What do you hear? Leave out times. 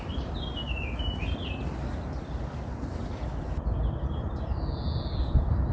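A songbird singing.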